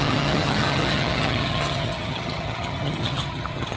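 Nissan Altima sedan's engine running as the car pulls out of a driveway, the sound easing off slightly as it moves away.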